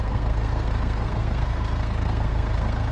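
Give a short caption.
1958 Massey Ferguson 35 tractor's engine idling steadily, heard from right underneath the tractor.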